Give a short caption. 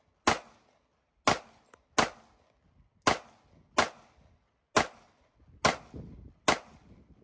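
SIG Sauer P320-series 9mm service pistols (M17.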